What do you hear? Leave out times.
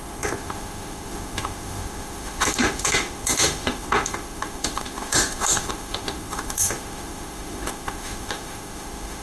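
Irregular light metal clicks and taps, a few louder than the rest, as the Singer 15-91's bobbin slide plate and its clip are worked against the machine bed to fit them onto their greased tracks.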